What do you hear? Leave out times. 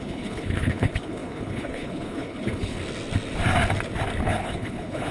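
Steady rush of a fast river running over rapids.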